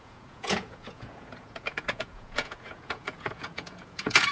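Irregular small plastic clicks and ticks from a clear plastic light-pipe strip being worked loose from a circuit board's LEDs. There is a louder click about a second in and a louder clatter near the end.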